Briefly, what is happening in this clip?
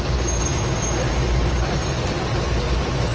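Steady low rumble of a Tokyu Setagaya Line 300 series tram, heard from inside the passenger car.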